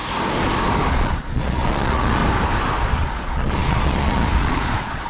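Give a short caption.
Wind rushing over the camera's microphone and skis hissing over snow during fast downhill turns.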